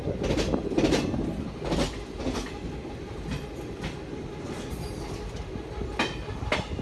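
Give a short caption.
Passenger train running through a station, heard from aboard: a steady low rumble of wheels on rails with irregular clacks as the wheels pass over rail joints and points.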